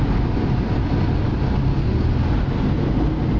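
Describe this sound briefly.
Steady car-cabin noise, with three short high beeps from the Changan CS75 Plus infotainment touchscreen as it is tapped.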